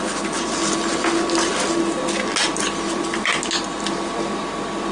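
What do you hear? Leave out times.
Steady hum of a rolled ice cream machine's refrigeration unit running under its steel cold plate.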